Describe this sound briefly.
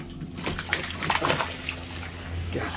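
Water splashing and sloshing as a hooked fish is landed in a landing net beside a kayak.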